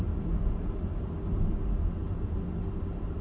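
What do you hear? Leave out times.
Steady low rumble of a car driving slowly, engine and tyre noise heard from inside the cabin.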